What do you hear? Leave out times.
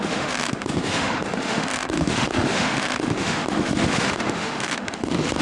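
Consumer aerial fireworks firing from ground tubes and bursting overhead in a near-constant stream of bangs, pops and crackles.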